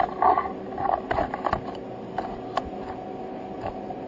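Handling knocks and light metallic clinks, bunched in the first two seconds and sparser after, over a steady background hum of the running setup.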